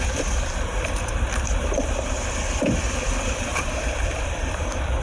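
Steady rustling and wind noise on a police body-worn camera's microphone as the wearer climbs out of a patrol car and walks, with a few faint knocks.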